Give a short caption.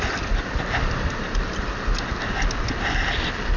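Shallow water splashing around a just-landed striped bass as it is handled at the surface, under steady wind rumble on the microphone.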